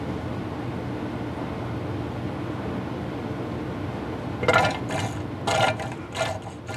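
A steady low drone, then for about the last two and a half seconds a series of short crackling, crinkling pops as a plastic gear-oil squeeze bottle is squeezed to fill the rear differential through a tube.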